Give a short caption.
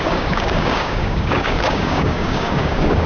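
Strong wind buffeting the microphone over water rushing past the hull of a 14 ft Welsford Navigator sailing dinghy in a fresh breeze.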